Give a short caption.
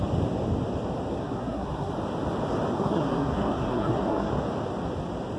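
Lake Michigan surf breaking on a sandy shore.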